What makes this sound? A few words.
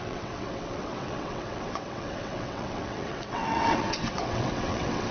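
sewing machine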